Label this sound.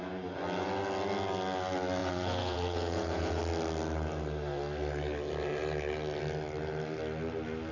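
speedway motorcycle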